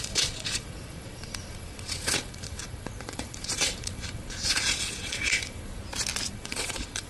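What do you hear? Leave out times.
Close-up handling of a Kinder Joy egg's plastic tray and foil lid: crinkling and tearing of the foil seal, sharp plastic clicks and taps, and a small plastic spoon scraping and crunching through the cream and cocoa wafer balls. Irregular crisp clicks come throughout, some much louder than the rustling between them.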